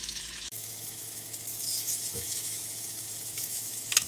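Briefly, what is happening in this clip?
Chicken tenderloins sizzling as they fry in hot butter and oil in a cast-iron skillet.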